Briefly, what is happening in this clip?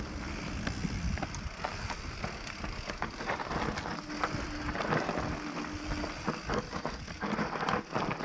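Mountain bike riding down a rocky dirt trail: tyres crunching over loose stones and leaves and the bike rattling over bumps.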